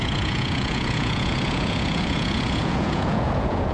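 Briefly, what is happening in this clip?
Rental go-kart's single-cylinder Honda engine running hard around the track, mixed with wind rush.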